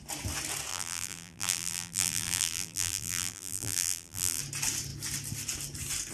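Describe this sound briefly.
Greaseproof baking paper crinkling and rustling as it is laid onto an oiled baking tray and pressed flat by hand, in an irregular run of rustles.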